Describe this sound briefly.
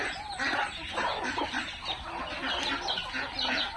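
A flock of chickens clucking, many short calls overlapping.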